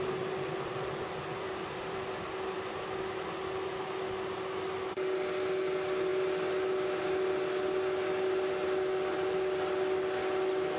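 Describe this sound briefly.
JNR EF81 electric locomotive standing at a platform with its cooling blowers running: a steady hum with a held whine.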